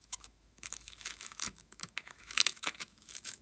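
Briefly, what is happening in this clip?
Small foam beads being scooped by hand from a plastic case and pressed into soft slime, with a dense run of crackling and squeaking clicks.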